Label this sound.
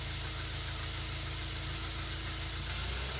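car engine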